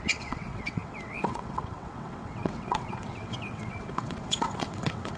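Tennis rally on a hard court: sharp pops of the ball being struck by rackets and bouncing, several in turn, the loudest hit about three-quarters of the way through. A faint run of high chirps sounds behind.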